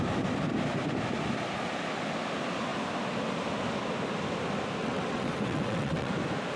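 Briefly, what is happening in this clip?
Heavy Atlantic surf from hurricane swells breaking and washing up the beach, a steady roar of noise.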